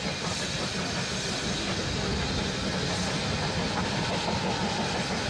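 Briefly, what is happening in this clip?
Two steam tank locomotives double-heading a passenger train as it approaches and passes.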